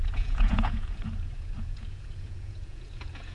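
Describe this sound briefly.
Water splashing against a camera held at the waterline.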